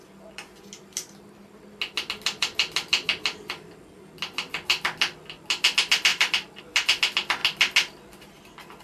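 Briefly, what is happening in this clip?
Chopsticks and a spoon clinking and scraping against a ceramic bowl as sliced meat is seasoned and stirred.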